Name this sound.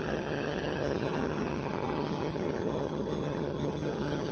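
blowtorch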